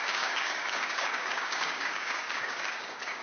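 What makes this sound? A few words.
audience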